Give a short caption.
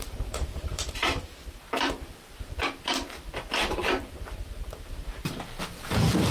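Objects being handled and set down: irregular clinks and knocks.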